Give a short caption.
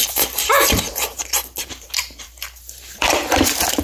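A man chewing a mouthful of noodles close to the microphone, with irregular crunching and wet mouth sounds.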